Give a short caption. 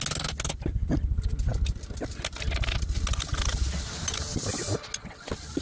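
Metal clinks and clicks of hand tools and suspension parts being handled, many short knocks at irregular intervals over a low pulsing hum.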